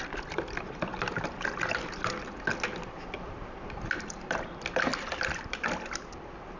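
A metal utensil stirring and poking pieces of panela in water inside a plastic jug, with irregular clinks and taps against the jug and some sloshing. The taps are thickest about four and a half to six seconds in, then stop.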